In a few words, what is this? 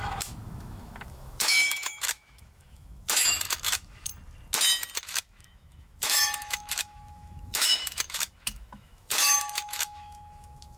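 rifle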